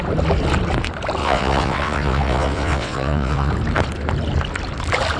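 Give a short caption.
Small boat under way on choppy sea: a steady low engine hum under the continual rush and splash of water against the hull.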